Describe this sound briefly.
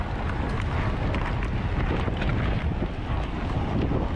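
Wind rushing over a rider's action-camera microphone as the bike gets under way, a steady loud rumble.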